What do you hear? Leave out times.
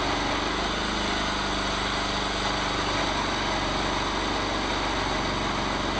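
The engine of a chainsaw mill running steadily, its pitch wavering slightly from time to time.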